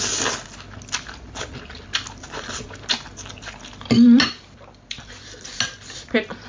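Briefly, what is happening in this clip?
A person eating instant noodles in soup.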